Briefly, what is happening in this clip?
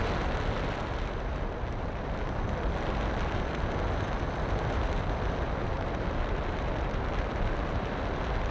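Wind rushing and buffeting over the microphone of a camera riding on a flying model aircraft: a loud, unbroken rush with a heavy low rumble and a faint steady high whine.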